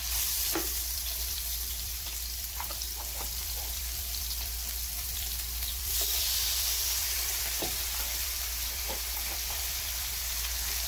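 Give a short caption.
Marinated fish strips sizzling as they fry in hot oil in a nonstick pan.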